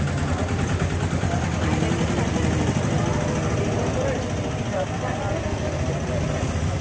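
A steady low engine rumble runs throughout, with people in a crowd talking over it.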